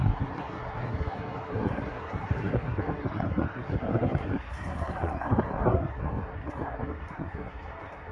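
Wind buffeting the microphone over the muffled, uneven hoofbeats of a horse moving through deep sand.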